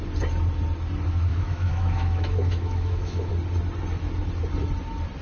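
Steady low engine drone and road rumble heard from inside a slowly moving vehicle's cab, with a few light clicks and rattles.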